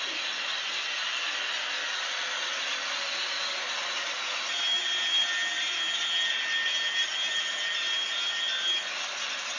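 Battery-powered toy train running around a plastic track: the steady whir of its small electric motor and wheels on the track. A higher, thin squealing tone rides on top from about five seconds in to about nine seconds in.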